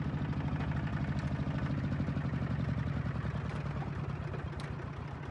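Single-cylinder diesel engine of a two-wheel walking tractor idling with a steady, rapid chugging. Two sharp clicks near the end.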